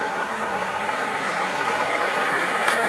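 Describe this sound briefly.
HO scale model diesel locomotive running across a model trestle bridge.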